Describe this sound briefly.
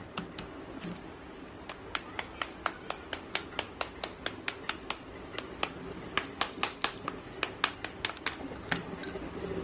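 Small hammer tapping a lump of black roasted multani mitti (fuller's earth clay) to split off its layers.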